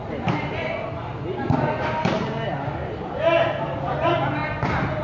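A volleyball struck by hand several times in a rally, sharp smacks with the loudest about one and a half seconds in, over the steady chatter of spectators' voices.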